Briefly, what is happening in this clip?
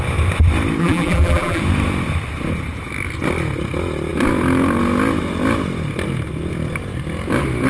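Yamaha YZ250F single-cylinder four-stroke motocross engine revving hard, its pitch climbing and dropping over and over as the bike is ridden round a dirt track. A few sharp knocks come through the bike and the rough ground.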